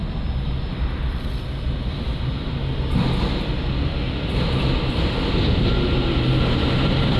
新烏日車站, Wuri District - At the station platform
At the station platform, The train arrives, Walk into the car
Taichung City, Taiwan